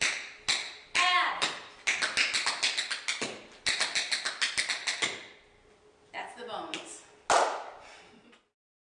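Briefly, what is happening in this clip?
Tap shoes on a wooden floor: a tap dancer's quick runs of taps, steps and heel drops.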